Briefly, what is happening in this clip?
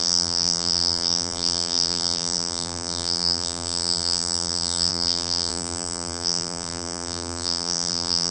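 Forest ambience: a continuous chorus of rapid, high-pitched chirping from wild insects or birds, pulsing unevenly.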